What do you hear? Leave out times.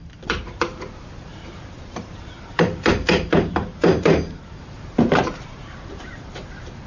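Claw hammer tapping a thin metal tool held against the wooden frame of a window sash.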